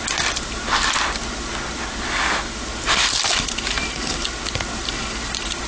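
Paper and packaging crinkling and rustling by hand, with a few light clicks; a louder rustle comes about halfway through.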